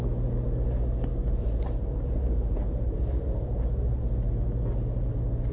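Steady low hum and drone of aquarium pumps and filtration running, with a few faint clicks.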